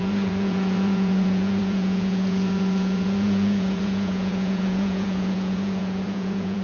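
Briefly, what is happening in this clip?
Hybrid duduk holding one low, steady note that slowly fades, with waves washing in behind it.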